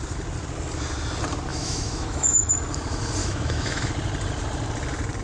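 Kawasaki Bayou ATV's single-cylinder four-stroke engine idling steadily. A brief high chirp sounds about two and a half seconds in.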